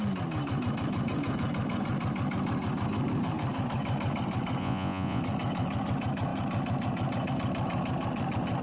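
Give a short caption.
Vintage engines running in turn.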